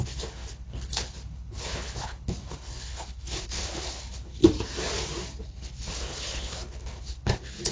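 Hands rubbing and smoothing the back of a diamond painting canvas, its plastic cover film crinkling with little snapping and crackling as trapped air bubbles are released. The sharpest snap comes about halfway through, and another comes near the end.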